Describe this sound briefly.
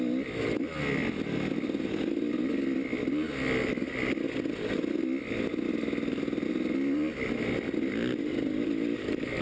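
Enduro dirt bike engine heard from on board, revving up and down continuously as the throttle is worked along a rough trail.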